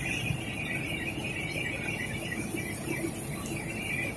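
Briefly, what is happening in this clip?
Rotogravure printing machine running steadily, its rollers and drive giving a low rumble under a constant high-pitched whir.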